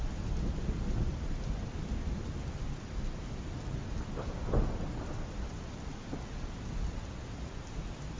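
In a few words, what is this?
thunderstorm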